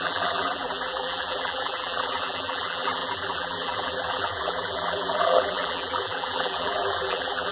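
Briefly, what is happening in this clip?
Electric hand drill clamped in a vise, running continuously with a steady motor whine, turning a wooden knob like a lathe while a hand tool scrapes the spinning wood.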